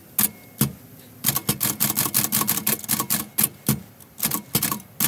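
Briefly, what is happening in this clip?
Manual typewriter typing: quick runs of sharp key strikes as the typebars hit the paper, broken by short pauses.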